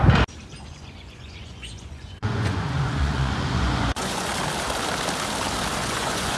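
Outdoor ambience in short cuts: a quiet stretch with faint bird chirps, then a low steady hum, then from about four seconds in a steady hiss of water spilling off the top of a concrete retaining wall.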